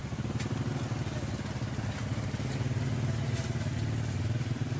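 A small engine running steadily nearby, a low hum with a fast, even pulse.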